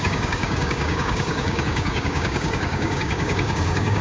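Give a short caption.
An engine running steadily at idle.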